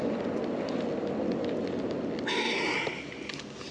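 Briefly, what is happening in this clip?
Spinning reel being cranked, winding in slack line after a hooked fish has come off.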